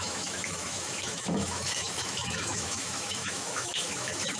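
Fish koftas deep-frying in hot oil in a karai, a steady, fairly quiet sizzle of light bubbling, the sign that the koftas are cooked. A metal slotted spoon knocks against the pan once about a second in, with a few lighter clicks after.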